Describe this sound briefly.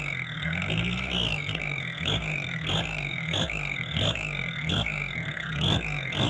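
Whistle exhaust tip ('whistling pipe') on a vehicle's tailpipe, whistling with the engine running underneath.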